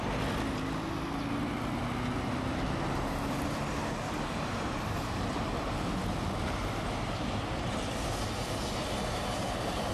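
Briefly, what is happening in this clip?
Electric tram running past close by on its street tracks: a steady rumble of wheels on rail.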